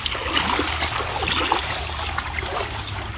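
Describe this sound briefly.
Water sloshing and splashing irregularly, over a steady low rumble.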